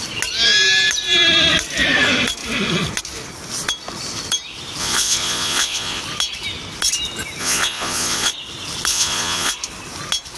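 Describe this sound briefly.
Iron rod being hammered on an axe head used as an anvil.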